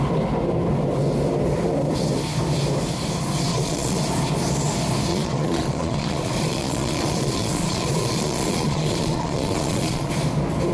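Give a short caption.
Kawasaki–CRRC Sifang C151C MRT train heard from inside the carriage while it runs at speed: a steady rumble with a steady whine.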